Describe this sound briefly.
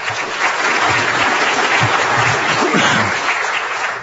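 Audience applauding.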